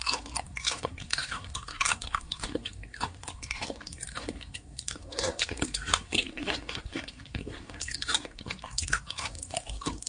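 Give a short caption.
A person chewing raw beef and sea urchin close to the microphone: a continuous run of soft mouth clicks and smacks.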